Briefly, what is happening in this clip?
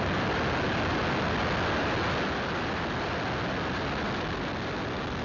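Falcon 9 rocket lifting off, its nine Merlin 1D first-stage engines at full thrust.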